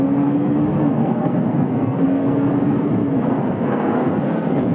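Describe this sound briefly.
Motorcycle engine running while riding, with a steady rush of wind noise.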